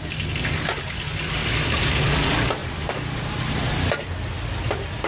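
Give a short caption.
Beef stir-frying in a hot oiled wok: a steady sizzle, with a metal spatula striking and scraping the pan in sharp, irregular clinks over a steady low rumble.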